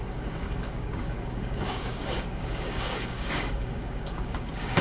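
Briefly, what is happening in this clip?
Dometic RM2652 RV refrigerator being lifted and pushed into its cabinet opening: several soft scrapes and rubs.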